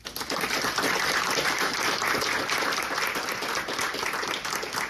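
Audience applauding: many hands clapping, starting a moment in and quickly swelling to a loud, steady applause.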